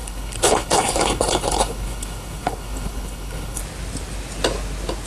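Small plastic clicks and knocks of Playmobil toy pieces being handled and set down on a plastic play set: a quick cluster about half a second in, then a few single clicks.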